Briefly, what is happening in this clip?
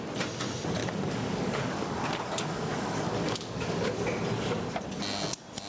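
Carton-making machinery running: loud, steady mechanical noise with knocks and clatter.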